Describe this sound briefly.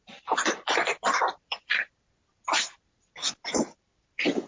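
Short, quiet vocal sounds from a person: about a dozen brief bursts with silence between them, some too faint or broken to be words.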